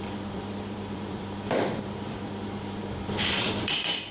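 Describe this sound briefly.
Steady electrical hum of kitchen equipment.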